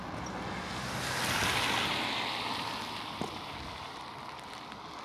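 A car passing on the rain-wet road, its tyres hissing on the wet asphalt: the hiss swells to a peak about two seconds in, then slowly fades.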